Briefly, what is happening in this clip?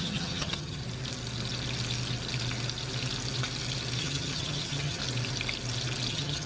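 Battered squid rings deep-frying in hot oil in an aluminium wok: a steady sizzling hiss with a low steady hum underneath.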